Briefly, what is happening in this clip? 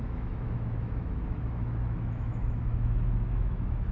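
Wind buffeting a helmet-mounted action camera's microphone over the rolling noise of a bicycle on the trail.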